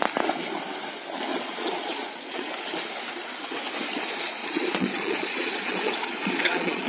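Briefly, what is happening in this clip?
Horses wading through a river, the water splashing and churning around their legs in a steady run of small splashes.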